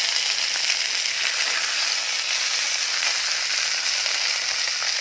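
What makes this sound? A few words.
frying fish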